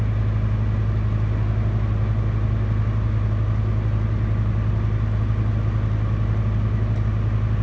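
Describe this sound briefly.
Perkins diesel engine of a 20 kW silent generator set running steadily at constant speed, a low even hum with no change in pitch or level. It is running with no electrical load on it yet.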